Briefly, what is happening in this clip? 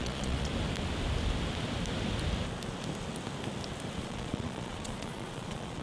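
Onions frying in oil in a small steel dish over a campfire: a steady sizzle with scattered sharp crackles and pops.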